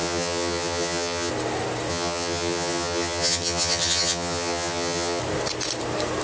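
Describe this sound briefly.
Patek Philippe Chronometro Gondolo pocket watch movement ticking steadily as its balance and escapement run.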